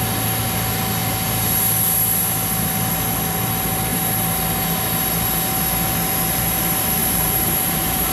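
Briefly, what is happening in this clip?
Steady turbine whine from a parked Gulfstream business jet.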